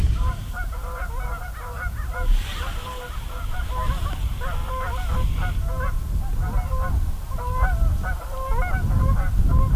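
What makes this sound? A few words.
geese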